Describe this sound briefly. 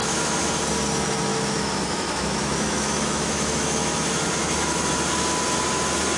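Scania L94UB single-deck bus heard from inside the saloon while under way: the engine runs with a high whine from the driveline and its ZF automatic gearbox.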